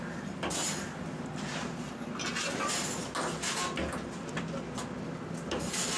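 Scattered clatter and clinks of metal kitchen utensils and cookware, a few sharper knocks among them, over a steady low hum.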